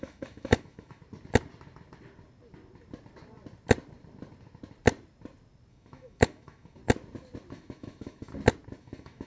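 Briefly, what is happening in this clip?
Paintball markers firing.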